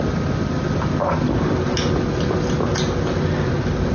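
A few faint, short clicks and smacks from a person tasting beer from a can, over quiet room tone: first about a second in, then again around two and three seconds in.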